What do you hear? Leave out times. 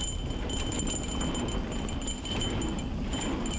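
Nukeproof Giga 297 carbon mountain bike descending a trail: a steady rush of tyres on dirt, wind and suspension working, with light metallic rattling and a high buzz that comes and goes.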